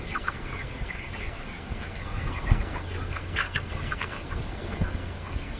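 A flock of white broiler chickens in a pen calling, with many short, high clucks and peeps overlapping.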